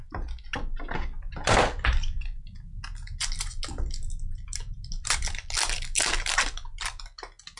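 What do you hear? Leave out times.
Foil trading-card pack wrappers crinkling in a string of sharp crackles as the packs are handled and one is torn open, with a faint low rumble underneath.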